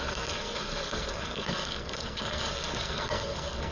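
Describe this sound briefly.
Partly frozen sausage sizzling in a pot of frying tomato and oil, with a steady hiss and several sharp clicks along the way.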